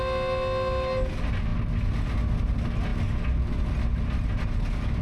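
Diesel locomotive horn sounding a steady multi-tone chord that cuts off about a second in, leaving the loud running rumble of the locomotive and train moving along the track, with a low steady engine tone coming in about two seconds in.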